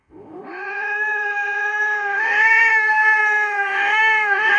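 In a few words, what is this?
cat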